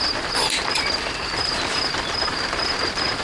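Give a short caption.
A cricket chirping in a steady, evenly pulsed series, with sharp snips and clicks here and there from scissors cutting leather and hand tools being handled.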